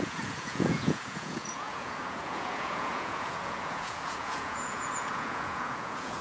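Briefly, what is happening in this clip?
Small birds chirping now and then over steady outdoor background noise, with a few low rumbles and some sharp clicks.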